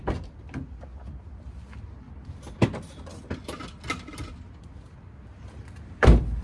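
Door and parking-brake sounds from a 2015 Chevy Spark as the parking brake is released: scattered clicks and knocks, a sharp knock about two and a half seconds in, and a heavy thump about six seconds in as the car door shuts.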